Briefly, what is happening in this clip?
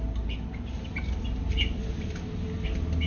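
Month-old chicks peeping in quick runs of short, high chirps, with occasional sharp clicks.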